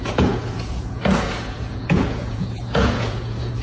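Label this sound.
footsteps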